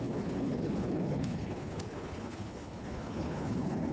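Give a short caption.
Low outdoor rumbling noise that swells and fades in slow waves.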